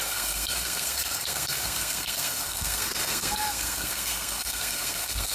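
Bacon pressed into egg-soaked bread frying face-down in hot fat in a frying pan: a steady sizzle with scattered crackles and pops. A soft low thump comes near the end.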